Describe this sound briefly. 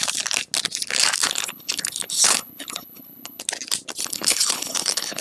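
A foil trading-card booster pack being torn open, its wrapper crinkling and rustling as the cards are pulled out.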